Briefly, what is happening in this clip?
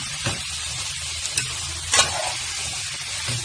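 Chicken and mixed vegetables sizzling steadily in a hot wok as they are stir-fried, with a spatula scraping and clattering against the pan now and then.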